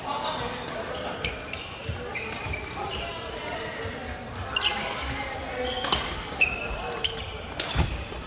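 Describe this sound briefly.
Badminton play in a large hall: rackets hitting a shuttlecock and shoes thudding on the wooden court floor, as repeated short sharp knocks. Voices from people around the hall run underneath, and the hall gives everything an echo.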